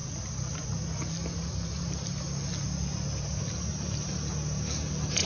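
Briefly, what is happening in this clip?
Steady outdoor background of a low, engine-like hum and a constant high-pitched hiss.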